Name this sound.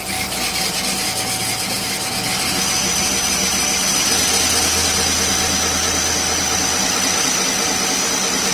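belt grinder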